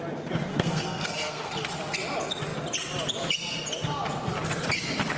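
Indistinct chatter of many voices in a large sports hall, with scattered thuds and clicks.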